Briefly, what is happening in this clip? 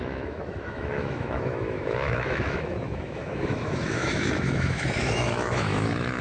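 Several motocross bikes' engines revving around the track, their pitch climbing and dropping again and again over a steady lower engine drone.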